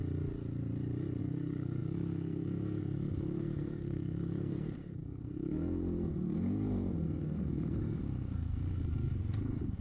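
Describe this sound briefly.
Kawasaki KLX dirt bike's single-cylinder four-stroke engine running under way, heard close up from the bike, revs rising and falling with the throttle over rough ground.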